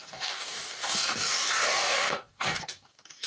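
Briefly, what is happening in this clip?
Silverfish 24 V lithium-ion e-bike battery's metal case being slid onto its slider mounting plate.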